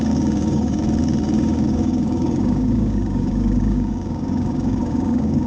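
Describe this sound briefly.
Three-wheeler ATV's engine running steadily under way, with tyre noise from the gravel track mixed in.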